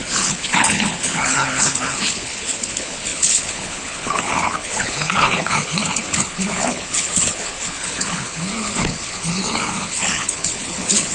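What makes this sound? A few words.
animal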